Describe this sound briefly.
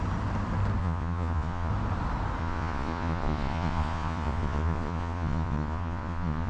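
City street traffic: a steady low rumble of vehicles.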